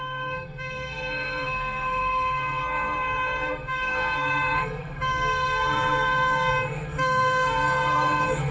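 Multi-tone air horn of an approaching Indian Railways EMD diesel locomotive, sounded in five blasts: a short one, a long one of about three seconds, then three of one to two seconds each. Beneath it runs the steady low rumble of the locomotive.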